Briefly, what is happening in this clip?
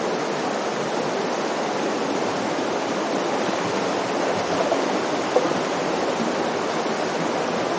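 Steady rushing of the Virgin River's shallow water flowing over rocks.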